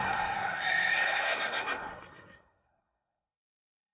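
Film sound mix fading out: a low rumble with a short, wavering, high-pitched whinny-like cry about a second in, then everything fades to silence by about three seconds in.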